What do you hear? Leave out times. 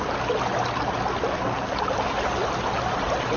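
Shallow creek running over rocks: a faint, steady burble of flowing water.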